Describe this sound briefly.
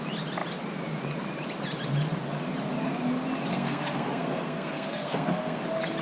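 Birds chirping and calling on and off over a steady hiss of light rain, with a few sharp taps of raindrops on the camera housing.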